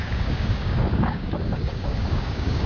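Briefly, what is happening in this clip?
Wind buffeting a GoPro camera's microphone at speed down a groomed ski slope, loud and continuous.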